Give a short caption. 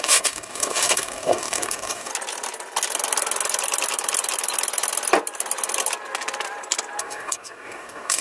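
Hydraulic floor jack being worked with its long handle to raise a vehicle, giving irregular clicks and metallic knocks.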